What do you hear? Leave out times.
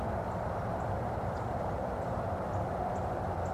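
Steady outdoor background rumble with no clear single source, and faint high ticks or chirps scattered through it.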